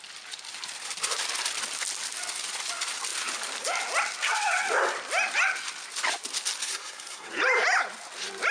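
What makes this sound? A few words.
dog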